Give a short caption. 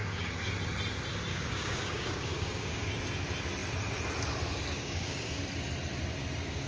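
Road traffic: motorcycles and cars passing one after another, each swelling and fading, over a steady low rumble.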